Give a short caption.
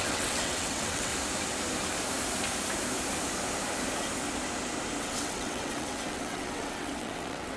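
Electric locomotive running away along the station tracks: a steady rumble and hiss that slowly fades.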